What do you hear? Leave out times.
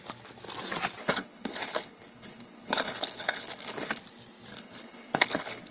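A cardboard parts box being opened and plastic-wrapped parts handled.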